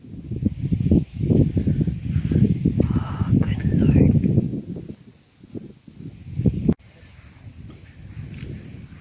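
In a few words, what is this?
wind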